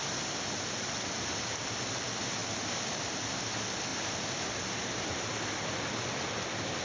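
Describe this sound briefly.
The flooded Thoré river rushing loudly and steadily, floodwater churning white as it pours down a channel and spills over the road.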